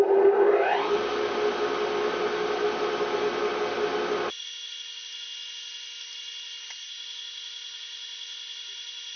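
A Grizzly 5963 surface grinder's new 3/4 HP permanent split capacitor motor starting on its 230-volt wiring: a whine rising in pitch over about a second as it spins up, then a steady running hum. About halfway through, the sound drops suddenly to a quieter, thinner hum.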